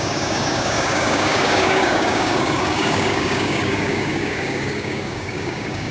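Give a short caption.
Heavy lorry diesel engines running as a laden, tarpaulin-covered Ashok Leyland lorry comes round a hairpin bend toward the microphone.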